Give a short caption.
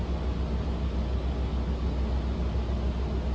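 Inside a moving city transit bus: a steady low engine and drivetrain drone with road noise.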